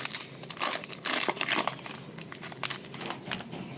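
Foil wrapper of a 2011 Topps Chrome card pack crinkling as it is handled and torn open, in irregular crackles that thin out and fade near the end.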